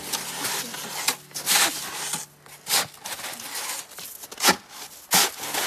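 Snow shovel scraping and scooping snow in a run of irregular strokes, the sharpest two coming about four and five seconds in.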